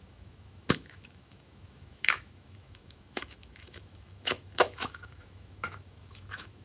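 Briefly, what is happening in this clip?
A series of sharp clicks and pops, about nine of them.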